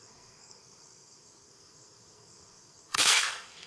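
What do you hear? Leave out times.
Remington 597 semi-automatic .22 LR rifle firing CCI Mini Mag hollow points: three single shots.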